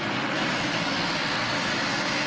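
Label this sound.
speedway bike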